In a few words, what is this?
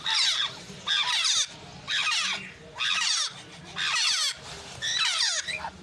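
parrot chick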